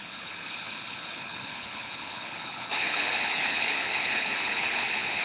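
F-35 fighter's jet engine running steadily: a rushing roar with a high turbine whine, stepping up louder about three seconds in.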